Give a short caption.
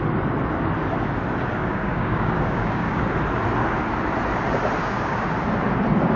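Steady jet noise from a Boeing 747's four turbofan engines as the airliner climbs away after takeoff, heard from the ground.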